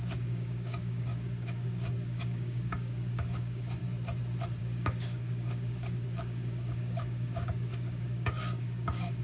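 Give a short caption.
Chef's knife chopping onion on a wooden board.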